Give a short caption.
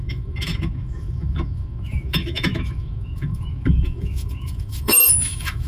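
Scattered metallic clinks and clicks of hand tools and parts while refitting a car's front brake caliper, about five in all.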